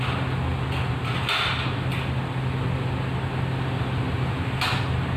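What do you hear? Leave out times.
Irregular short knocks and scrapes of a hand tool working at a ceiling-mounted fluorescent light fixture, about eight in all.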